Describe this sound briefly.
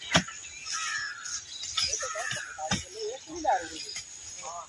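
Long-handled digging tools striking and levering dry soil in scattered, irregular knocks as shatavari roots are dug out by hand, with birds calling in the background.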